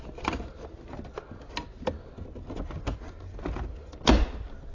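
Plastic dash trim panels on a Toyota RAV4 being pressed into place by hand: light clicks and handling rattles, then one loud snap about four seconds in as a panel clip pops home.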